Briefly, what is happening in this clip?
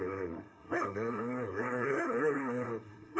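A dog making drawn-out, wavering "talking" calls, as if trying to speak: three long vocalizations.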